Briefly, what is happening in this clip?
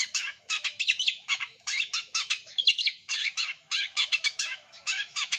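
Long-tailed shrike (cendet) singing.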